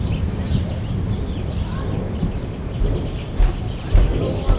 Hysop Rd, Chase, BC, Canada - Storm
31 July 2018